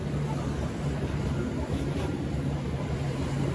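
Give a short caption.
V/Line VLocity diesel multiple unit pulling out past at close range: a steady low drone from its underfloor diesel engines under wheel and rail noise.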